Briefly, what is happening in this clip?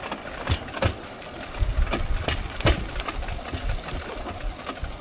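A railbike's flanged steel wheels rolling along railroad track: a steady low rumble with irregular clicks and clacks from the rails.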